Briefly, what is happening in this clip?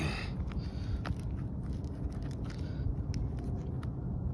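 Metal flashing of a rubber pipe boot being pressed and bent down onto asphalt shingles by hand: light scrapes and small clicks over a low steady rumble.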